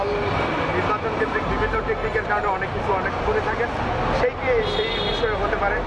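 A man talking, with steady street traffic noise behind him.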